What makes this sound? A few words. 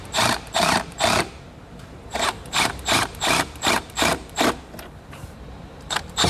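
metal clicking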